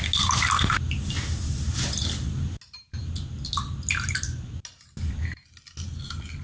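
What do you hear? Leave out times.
A metal teaspoon stirring melted oil in a glass bowl.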